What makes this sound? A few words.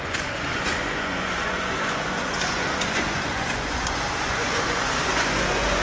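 road traffic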